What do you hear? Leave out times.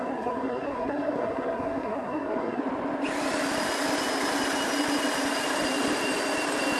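Hand-held electric polisher running steadily with a diamond pad on a marble floor, giving a steady whine made of several held tones.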